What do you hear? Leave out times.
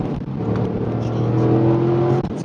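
A 4th-generation Camaro's LS1 V8 heard from inside the cabin, pulling and backing off again and again through a slalom run, its pitch rising and dropping repeatedly.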